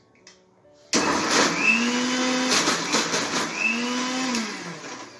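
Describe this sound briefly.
Kenstar mixer grinder running in four short pulses, its motor whine rising as it spins up and falling as it slows each time, churning chilled cream into butter.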